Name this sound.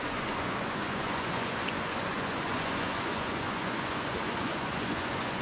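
river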